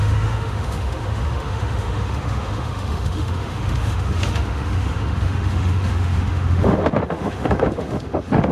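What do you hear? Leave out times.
Classic Land Rover driving off-road, heard from inside the cab: a steady low engine drone under road noise.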